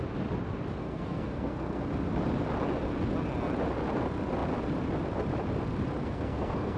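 Royal Enfield Classic 350's single-cylinder engine running steadily at cruising speed of about 80 km/h, with wind rushing over the microphone.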